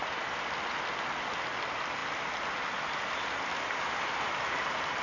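Steady hiss of distant street traffic with trams passing, a faint steady high whine under it, and two sharp clicks about a quarter second apart near the start.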